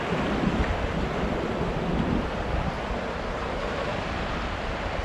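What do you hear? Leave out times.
Wind buffeting the microphone over the steady wash of small waves on a sandy shore, with a few brief knocks.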